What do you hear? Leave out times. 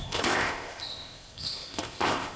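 Squash rally.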